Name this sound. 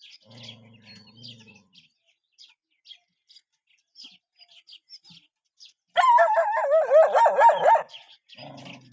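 dog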